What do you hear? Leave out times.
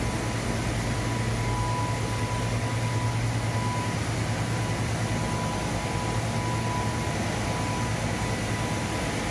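Industrial front-loading washing machine of a glove-washing line running, a steady low hum with a steady higher whine over it.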